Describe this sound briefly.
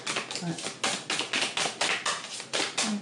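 A deck of oracle cards being shuffled by hand.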